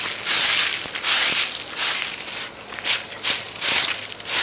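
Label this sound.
broom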